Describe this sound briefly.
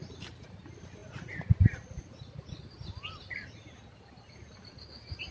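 Birds chirping and calling in the trees.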